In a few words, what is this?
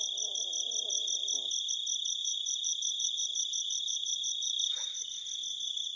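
insects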